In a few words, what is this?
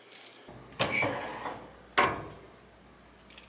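oven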